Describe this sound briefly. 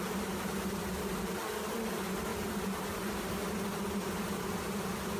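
A swarm of honeybees buzzing en masse over an open hive: a steady, low, dense hum.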